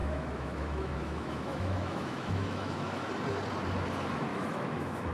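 Street traffic noise, with a steady low hum from vehicles.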